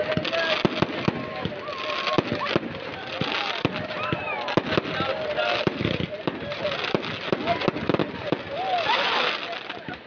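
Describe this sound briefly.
Fireworks going off in rapid succession.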